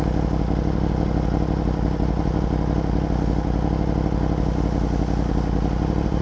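Yamaha R1 sport bike's inline-four engine running at a steady engine speed while being ridden, with a heavy low rumble and no revving up or down.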